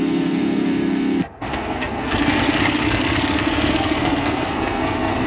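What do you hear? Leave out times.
Diesel engine idling with a steady hum.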